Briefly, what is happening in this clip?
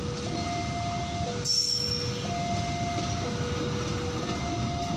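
Passenger train coaches rolling past close by with a steady rumble of wheels on rails.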